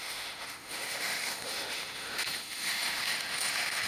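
Footsteps crunching and rustling through dry fallen leaves, growing louder, with one sharp click about halfway through.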